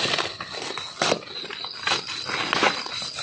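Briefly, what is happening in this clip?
A hand scraping and rustling through dry leaf litter and soil on the forest floor, with scattered sharp clicks.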